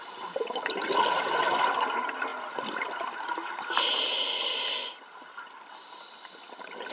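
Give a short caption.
Scuba diver breathing through a regulator underwater.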